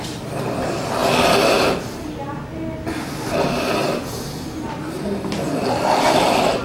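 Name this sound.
breathing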